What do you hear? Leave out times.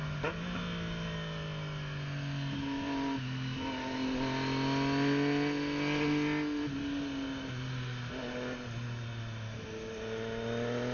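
Yamaha MT-09's inline three-cylinder engine under way. Its pitch climbs as it accelerates and falls back as it slows, with several quick drops as it shifts gear, over a steady rush of wind.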